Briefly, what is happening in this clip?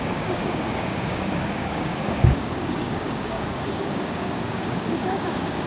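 Mountain stream rushing over rocks in small cascades, a steady even noise.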